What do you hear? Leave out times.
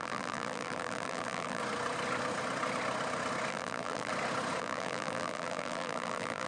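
Vintage tractor engine running steadily as it pulls a plough through stubble.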